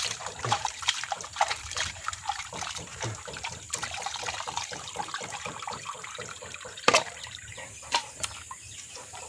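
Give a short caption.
Hands squeezing and rinsing chunks of raw pork in a basin of bloody water: wet squelching, splashing and dripping.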